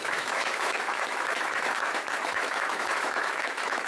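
Audience applauding: many hands clapping together in a dense patter that starts all at once.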